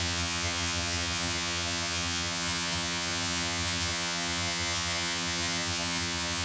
thunder noise 004
single thunder burst with light rain
weather, outdoor, nature